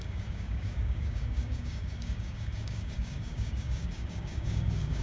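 Paintbrush stroking white paint onto a wooden board: a soft, repeated brushing and rubbing, over a low background rumble.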